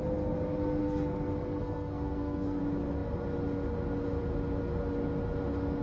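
Solaris Trollino 12M trolleybus's Emit STDa 280-6B electric traction motor whining steadily under way, its pitch sinking slowly, over low road rumble.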